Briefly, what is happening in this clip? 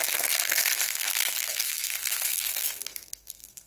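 A shiny silver foil wrapper crinkled and crumpled between the fingers close to the microphone.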